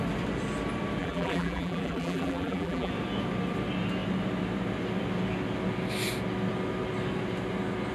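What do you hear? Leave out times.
Cabin noise inside a Scania articulated city bus under way: a steady engine drone mixed with road and rolling noise.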